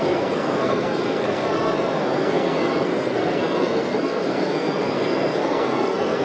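Steady rumbling vehicle-like noise from RC model trucks and tractors running on a layout, mixed with the din of a busy exhibition hall.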